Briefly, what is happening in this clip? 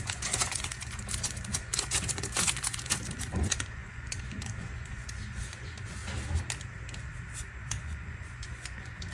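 Clear plastic packaging bags crinkling and rustling as grinder parts are unwrapped, in spells.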